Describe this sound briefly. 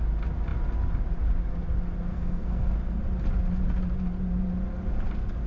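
VDL Citea electric city bus driving, heard from inside: a steady low road and tyre rumble with humming tones that swell and fade as it moves.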